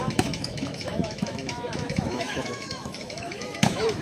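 Indistinct voices of several people talking and calling out around an outdoor volleyball court, with a single sharp smack near the end.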